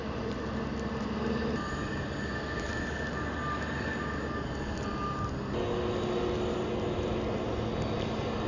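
Airport ground-service vehicle engine running, with a reversing alarm beeping repeatedly at a steady pace and stopping a little past halfway through. After that the engine hum carries on alone with a steadier pitch.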